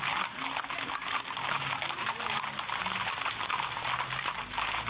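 Hooves of several horses walking, a dense run of overlapping clip-clops, with voices underneath.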